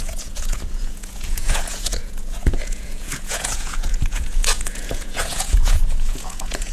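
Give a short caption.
Slime pressed and pulled across a camera lens right at the microphone, giving irregular sticky crackles and pops.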